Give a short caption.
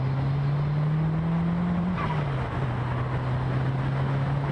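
Nissan Silvia S13's SR20DET turbo four-cylinder engine running hard on track.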